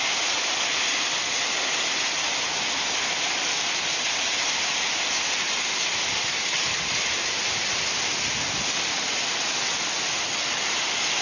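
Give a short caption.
Hailstorm: hailstones falling thickly and pelting the ground, paving and garden plants, a steady dense hiss.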